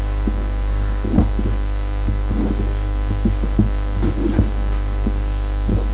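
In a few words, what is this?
electrical hum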